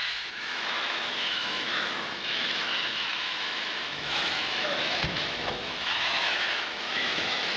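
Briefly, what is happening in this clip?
Arrma Kraton 6S RC truck running hard on its brushless electric motor, its hard 3D-printed plastic drift wheels sliding on concrete.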